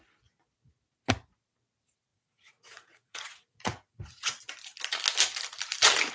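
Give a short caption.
Trading cards being handled with light scattered clicks and slides.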